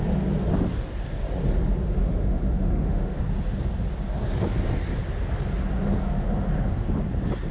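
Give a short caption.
Strong wind buffeting the microphone over the rush of rough, breaking sea along a ship's hull.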